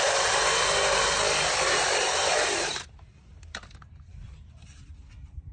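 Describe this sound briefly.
Cordless drill spinning a scrub brush against a vinyl door panel.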